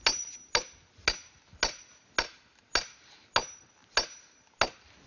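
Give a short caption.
Hand hammer driving a wooden brace stake into the ground to hold a concrete form board in place.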